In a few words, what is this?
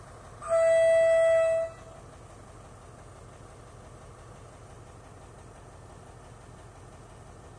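diesel locomotive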